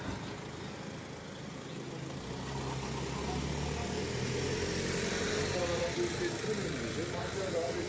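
A motor vehicle's engine running nearby on a street, its low hum growing louder from about two seconds in and easing off near the end.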